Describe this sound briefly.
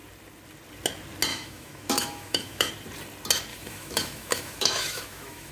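Chopped tomatoes and onion frying in curry paste in a stainless steel pot, stirred with a slotted metal spoon.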